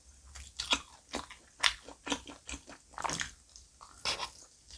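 Biting into and chewing a piece of 우유튀김 (Korean fried milk, a battered and deep-fried milk custard): a string of irregular crisp crunches, a few a second.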